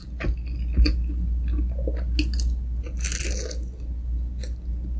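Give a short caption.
Close-miked eating of pepperoni pizza: crunching bites of crust and steady chewing.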